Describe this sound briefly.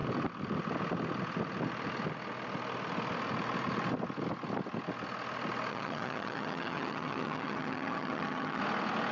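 2001 Dodge Ram's 5.9-litre 24-valve Cummins turbo-diesel inline-six idling close up under the open hood, with a steady diesel clatter; it sounds healthy and runs well.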